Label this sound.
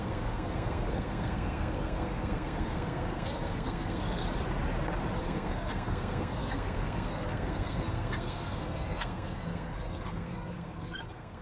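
bird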